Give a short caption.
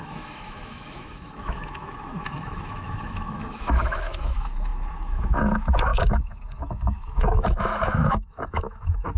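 Underwater ambience picked up through a diver's camera housing.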